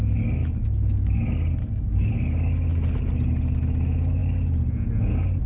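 Pickup truck engine running steadily while driving slowly on a dirt track, heard from inside the cab as a loud low drone. The drone dips briefly about one and a half seconds in and again near the end.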